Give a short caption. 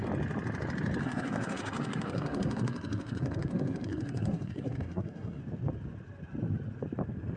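A moving scooter heard from on board: loud, steady rushing and buffeting of wind on the microphone over the engine running.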